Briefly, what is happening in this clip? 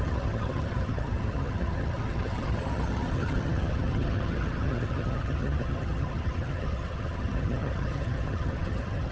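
Outdoor street ambience: a steady low rumble of road traffic.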